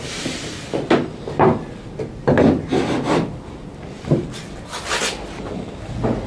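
A hand tool working the end of a wooden clinker-dinghy plank: a series of short scraping strokes and a few sharp wooden knocks as a tight spot on the plank is trimmed away.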